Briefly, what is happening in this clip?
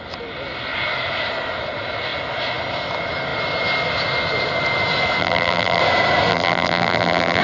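A twin-engine Airbus A321 jet airliner landing: steady jet engine noise that grows louder as it touches down and rolls out, with a high whine slowly falling in pitch.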